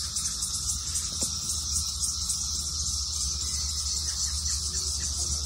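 Chorus of many red-eyed periodical cicadas singing together: a steady, high-pitched pulsing drone.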